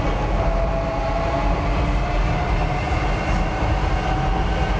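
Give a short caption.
Docklands Light Railway train running through a tunnel, heard from on board: steady wheel-and-rail rumble with the whine of its electric traction motors.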